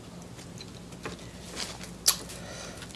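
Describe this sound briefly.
King crab leg shell being cracked and pulled apart by hand.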